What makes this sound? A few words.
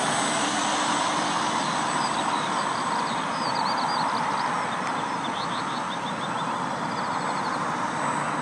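birds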